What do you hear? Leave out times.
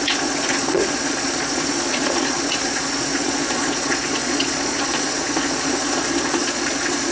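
Low steady hiss of background noise.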